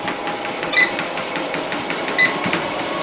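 Motorised treadmill running with a steady motor hum and belt noise, with three short high squeaks about a second apart and faint light ticks.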